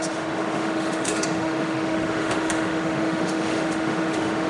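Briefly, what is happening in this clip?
CNC PCB milling machine running: a loud high-speed spindle whine with steady pitched tones.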